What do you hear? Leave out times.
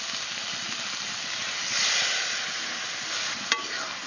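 Water poured into a hot kadai of chicken frying in spice paste, hissing and sizzling, with two louder surges of hiss. A spatula knocks and scrapes against the pan now and then. The meat is being browned in its masala, with water added a little at a time.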